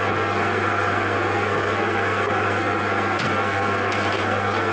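A steady low mechanical hum, with one sharp click about three and a half seconds in.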